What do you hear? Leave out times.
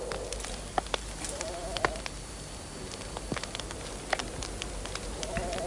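Sheep bleating.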